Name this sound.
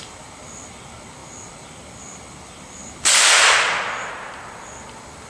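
rifle shot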